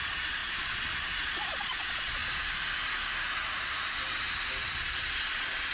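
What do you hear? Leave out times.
Dyson Supersonic hair dryer running: a steady, loud rush of blown air with a faint high whine.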